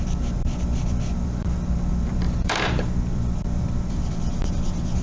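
Charcoal pencil rubbing across drawing paper as a square of a value scale is shaded, over a steady low hum. About halfway through there is one sharp click.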